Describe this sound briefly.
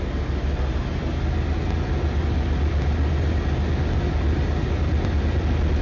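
Steady loud rumble of engine and road noise inside a moving bus's cabin.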